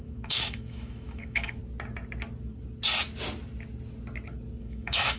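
Water spurting with a hiss from the test cocks of a Watts 3/4-inch double check backflow preventer, three short bursts about half a second in, about two and a half seconds in and near the end, as each cock is opened briefly to blow debris out of the port before testing.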